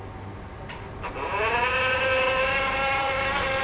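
Electric drive motor of a small robotic car whining as it drives, after a click about a second in; the pitch rises briefly as it spins up, then holds steady. The car keeps running on toward the obstacle because its IR obstacle detection reacts with a long delay.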